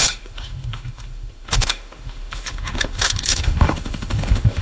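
Paintball markers firing: two quick pops at the start, two more just under two seconds in, and a rapid cluster a little past three seconds, over a steady low rumble.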